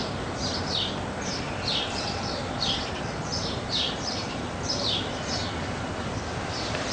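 A songbird calling over and over, short high falling chirps mostly in pairs about once a second, over a steady low background hum. One sharp click near the end.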